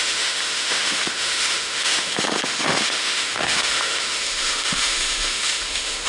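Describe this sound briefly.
Rustling of grass and soil with a few soft thumps as sods of turf are laid and pressed onto an earth roof, over a steady high hiss.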